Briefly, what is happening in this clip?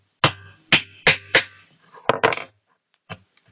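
Hammer striking a small nail to punch a hole in the centre of an aluminium soda-can bottom.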